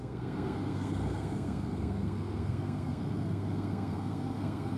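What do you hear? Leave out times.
Loaded Mitsubishi Fuso diesel trucks driving past: one truck's engine runs with a steady low drone as it comes up and passes.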